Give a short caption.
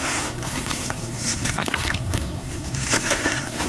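Hands crumbling dry sand-cement chunks in a plastic basin with a soft, gritty crunch.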